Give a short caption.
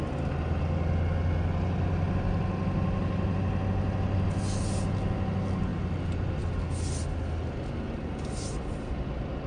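Pickup truck engine and road noise heard from inside the cab while driving slowly, with a steady low engine hum that grows stronger in two stretches as the truck pulls ahead.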